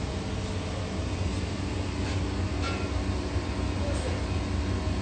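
Steady low mechanical hum of restaurant kitchen machinery, with a few faint clicks.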